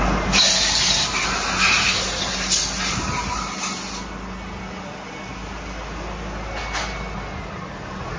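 Workshop noise: a loud hiss that cuts off about four seconds in, over a steady low hum, with a single sharp click about six and a half seconds in.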